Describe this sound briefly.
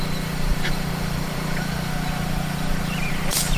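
Golf club striking a ball out of thick rough.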